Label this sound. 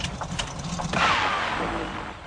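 car engine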